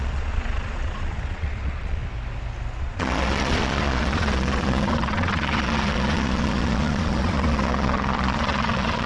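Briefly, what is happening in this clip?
Helicopter rotor and engine running steadily.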